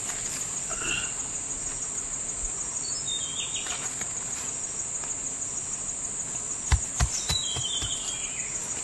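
Steady high-pitched insect chorus, with a bird giving short falling chirps twice, about three and seven and a half seconds in. A few low thumps come about six and a half seconds in.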